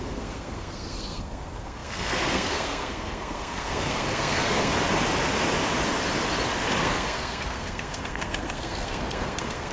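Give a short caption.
Small surf breaking and washing up a sandy beach, a steady rush that swells and eases as each wave comes in.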